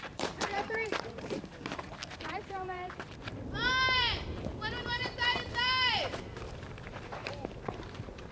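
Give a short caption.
Sharp smacks of a softball landing in a leather glove during throwing and catching drills.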